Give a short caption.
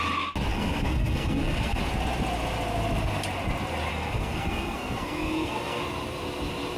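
Polonez drift car with a Rover 1.6 engine, heard from inside the cabin, held at high revs through a drift with tyres squealing.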